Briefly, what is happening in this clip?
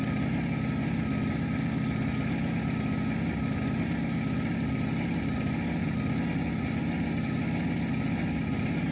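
Supercharged V8 engine of a Chevy II Nova drag car idling with a choppy, uneven lope.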